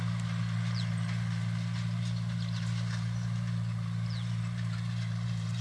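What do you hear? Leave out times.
Farm tractor engine running steadily under load while towing a seed drill across a tilled field, a constant low drone that fades slightly as it moves away.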